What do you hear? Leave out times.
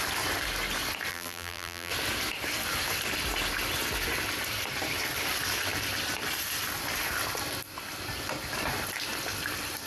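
Chicken pieces frying in a masala gravy in a non-stick pan, bubbling and sizzling steadily.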